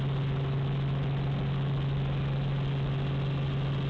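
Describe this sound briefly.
Helicopter engine and rotors heard from inside the cabin in flight: a loud, steady drone with a constant low hum under a rushing noise.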